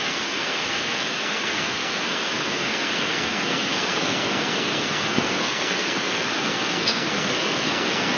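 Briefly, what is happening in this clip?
Ocean surf breaking on a beach.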